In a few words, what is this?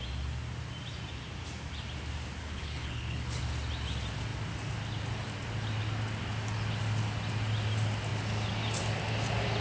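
footsteps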